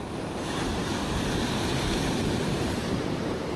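Ocean surf washing up on the beach, a steady rush of breaking waves that swells a little a second or so in, with some wind on the microphone.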